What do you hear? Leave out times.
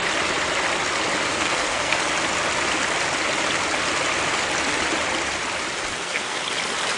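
Small spring-fed brook trickling and splashing over stones, a steady rush of running water.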